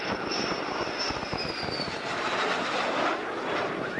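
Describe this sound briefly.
F-16 fighter with its landing gear down passing low on approach.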